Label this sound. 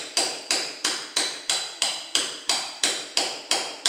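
hammer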